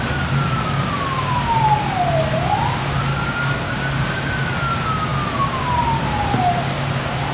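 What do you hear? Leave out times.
Emergency-vehicle siren in a slow wail.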